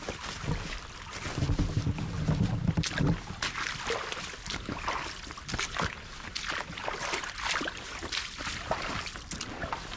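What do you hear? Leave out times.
Footsteps crunching and rustling through dry fallen leaves, an irregular run of crackles.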